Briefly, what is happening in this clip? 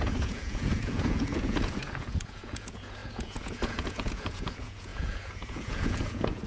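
Mountain bike ridden over a rooty trail, its frame and chain rattling and clattering.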